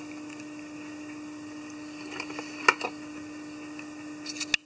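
Small clicks and ticks from hands and tools working at a fly-tying vise, the sharpest about three seconds in, over a steady low hum. The background drops abruptly near the end.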